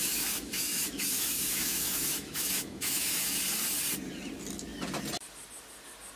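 Aerosol spray can of clear gloss lacquer spraying in a steady hiss, broken by a few short pauses in the spray, then stopping abruptly near the end.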